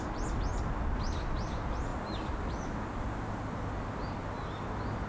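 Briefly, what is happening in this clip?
Small birds chirping in many short, high calls over a steady background rush.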